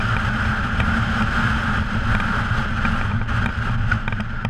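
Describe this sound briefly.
KTM off-road motorcycle engine running steadily while the bike rides a gravel track, with tyre and road noise.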